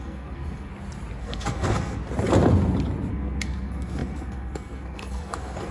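A knife cutting into a stiff polyethylene (PE) lagging sheet, the plastic sheet scraping and flexing as it is handled; the loudest scrape comes about two and a half seconds in, with a few light ticks afterwards.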